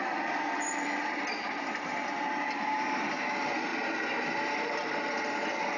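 Coin-operated construction-vehicle kiddie ride running: a steady drone with several held tones and no let-up.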